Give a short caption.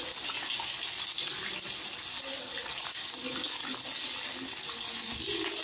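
Breaded chicken pieces deep-frying in hot oil in an iron kadai on a low flame: a steady sizzle with small crackles.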